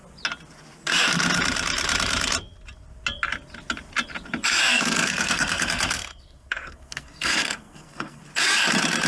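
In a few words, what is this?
impact wrench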